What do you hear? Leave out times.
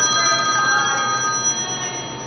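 Telephone ringing.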